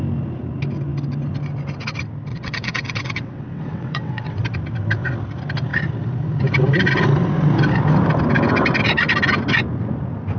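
Hand scraping and rubbing on a metal tractor clutch bearing housing, a run of short scratchy strokes with scattered light clinks, busiest in the last few seconds.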